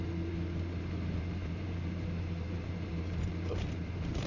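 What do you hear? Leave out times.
Steady drone of a Honda Goldwing GL1800's flat-six engine and road noise, heard through a helmet-mounted microphone while riding.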